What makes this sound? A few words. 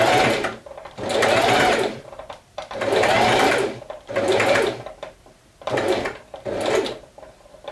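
sewing machine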